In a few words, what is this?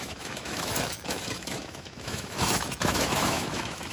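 tarp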